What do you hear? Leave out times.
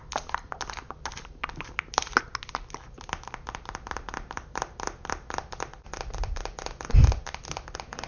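Fast tapping of long acrylic nails on a plastic lip gloss tube held right at the microphone: a dense, quick run of clicks.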